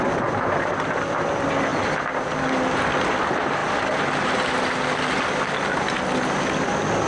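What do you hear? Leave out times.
Heavy diesel engine of a Caterpillar 245B excavator running under working load, its note rising and falling as the hydraulics work.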